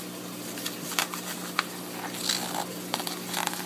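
Pages of a travel guide book being handled and turned: soft paper rustling with scattered small clicks and taps, the fullest rustle about two seconds in.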